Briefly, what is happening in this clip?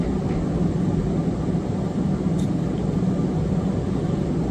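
Steady low rumble with a hiss of background noise, even throughout, with no distinct events.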